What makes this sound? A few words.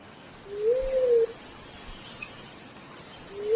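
dove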